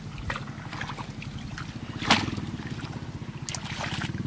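A small engine running steadily, with wet squelches and slaps of feet and hands in shallow mud; the loudest is one sharp slap a little over two seconds in.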